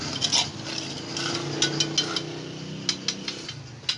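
Mason's trowel scraping and clinking on concrete hollow blocks as mortar is spread along the wall top: a run of short sharp clinks and scrapes. A low steady hum runs under the middle of it.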